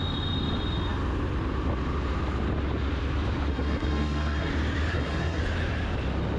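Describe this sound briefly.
Steady, heavy wind rumble on the microphone over road and traffic noise while riding a two-wheeler through city traffic.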